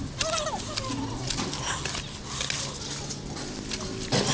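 Scattered sharp clicks and light rustling from a wooden pole being handled and poked among wet weeds and mud, with one louder click a little past halfway. A short wavering squeak sounds near the start.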